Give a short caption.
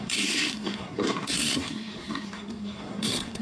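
Screwdriver work on a car stereo's metal chassis.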